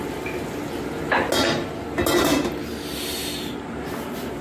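Metal cookware clattering: a steel ladle and aluminium lid knocking against a steel cooking pot in two short bursts of clinks, about a second and a half and two seconds in.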